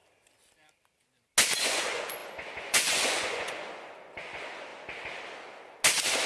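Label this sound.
rifle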